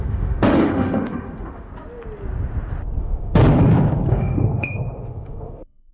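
Liquid-nitrogen tank at about 1500 psi rupturing in a boiling liquid expanding vapour explosion (BLEVE): a sharp, loud blast about a second in, then scattered cracks of flying debris. The blast comes again about three seconds later, replayed at half speed, and cuts off abruptly near the end.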